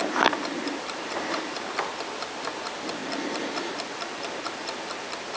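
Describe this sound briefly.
Bodum mechanical kitchen timer ticking steadily and faintly.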